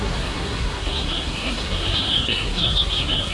Haarzopf, Essen, Deutschland - essen, rumbachtal, ambler and dog, wind in the trees
Im Landschaftsschutzgebiet Rumbachtal. Ein telefonierender Spaziergänger mit Hund passiert, die Klänge von böigem Wind in den Bäumen.
In the nature protection zone Rumbachtal. An ambler with his dog speaking on his mobile passing by. Sounds of gushy wind in the trees.
Projekt - Stadtklang//: Hörorte - topographic field recordings and social ambiences
Essen, Germany, 4 June 2014, 15:30